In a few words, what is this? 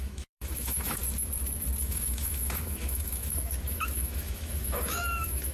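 kitten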